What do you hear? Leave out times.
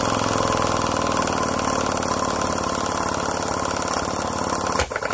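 Graham Industries VR1A double-acting model steam engine running fast on live steam, a rapid even chuffing.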